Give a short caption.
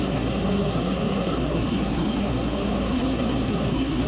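Woodland Mills HM122 portable bandsaw mill's gas engine running steadily while the band blade saws a slab off a pecan log.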